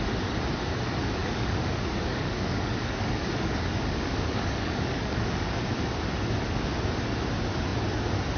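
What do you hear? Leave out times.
A river waterfall and its whitewater rapids rushing: a steady, unbroken noise that holds the same level throughout.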